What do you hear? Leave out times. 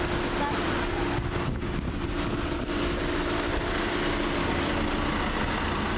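Voices of an outdoor crowd over a steady low rumble.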